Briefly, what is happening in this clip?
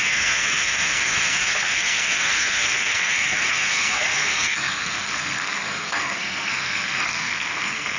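Squid pieces sizzling in hot oil and garlic in a wok.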